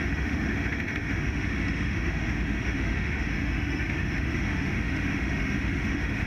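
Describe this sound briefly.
Factory stock dirt-track race car's engine running hard at racing speed, loud and steady without a break, heard from a camera mounted on the car's hood.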